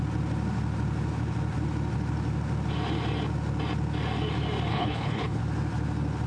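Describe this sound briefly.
Towing boat's motor running steadily under way, pulling a sailboat astern.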